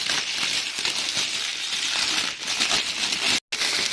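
Thin clear plastic bag crinkling and rustling as a sneaker is worked out of it by hand, breaking off for an instant near the end.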